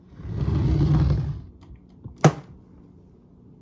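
A metal-trimmed storage trunk being turned on a wooden floor: a scraping rumble lasting about a second, then a single sharp knock about two and a half seconds in.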